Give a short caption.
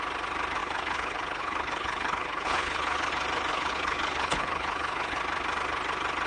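Tractor engine idling steadily with a fast, even low knock.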